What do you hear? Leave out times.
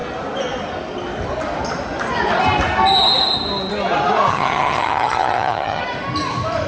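A basketball bouncing on a hardwood gym floor amid spectators' voices.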